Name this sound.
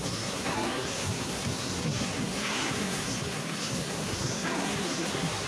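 leaf rustling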